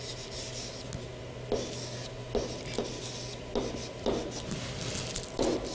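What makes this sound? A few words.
chalkboard writing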